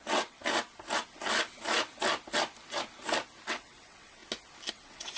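Loose model railway ballast grit being brushed along the track and sleepers in quick, even back-and-forth scraping strokes, about three a second, stopping about three and a half seconds in, followed by a few light clicks and taps.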